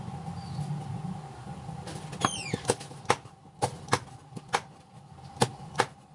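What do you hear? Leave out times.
Cleaver chopping raw chicken on a wooden chopping board.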